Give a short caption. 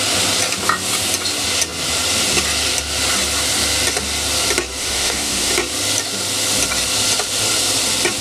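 Metal spatula stirring and scraping soaked chana dal around the base of a pressure cooker, with scattered clicks against the metal. The lentils sizzle in hot oil, a steady hiss under the scraping.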